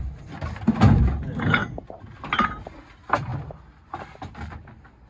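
Wooden window frames knocking and scraping against one another as they are handled and shifted in a stack, with a few heavier thumps and clatters that thin out near the end.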